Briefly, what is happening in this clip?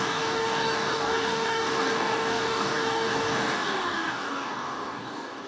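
Hoover WindTunnel U6401-9RM self-propelled upright vacuum cleaner running over carpet with a steady motor whine.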